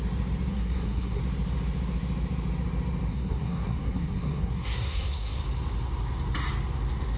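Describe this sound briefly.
Norfolk Southern diesel locomotives running steadily beside a passing freight train, a deep engine hum throughout.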